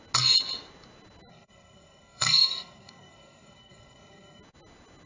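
Two pre-charged pneumatic air rifle shots about two seconds apart, each a sharp crack followed by a brief metallic ring.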